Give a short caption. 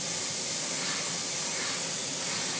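Steady hiss of air from an airbrush spray-painting setup in a spray booth, running without a break.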